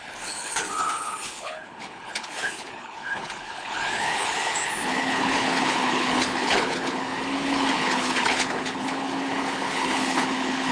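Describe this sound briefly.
2005 Peterbilt 320 garbage truck with an Amrep automated side-loader body.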